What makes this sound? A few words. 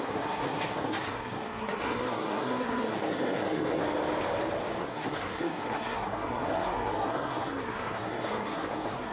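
road traffic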